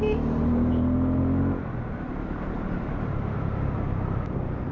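Bajaj Pulsar F250's single-cylinder engine pulling under throttle, its note rising for about two and a half seconds, then dropping as the throttle eases or a gear changes, followed by a steadier run with wind and road noise. A horn beeps twice briefly near the start.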